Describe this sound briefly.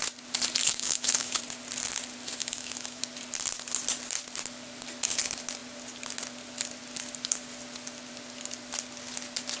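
Plastic Lego Technic curve conveyor parts clicking and clattering densely and irregularly over a steady low hum.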